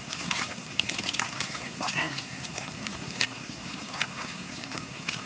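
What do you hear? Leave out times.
Hands groping through shallow muddy water and mud for fish: irregular wet squelches and small splashes, over a steady low rumble.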